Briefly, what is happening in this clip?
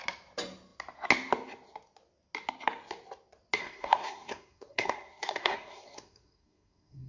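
Stainless steel ladle and vessels clinking and scraping, steel on steel, as idli batter is scraped out of a mixer-grinder jar into a steel pot.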